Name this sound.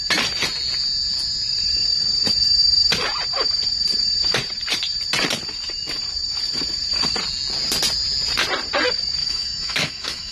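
pole chisel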